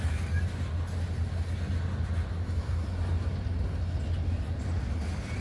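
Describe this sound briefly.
A diesel-hauled freight train passing close by.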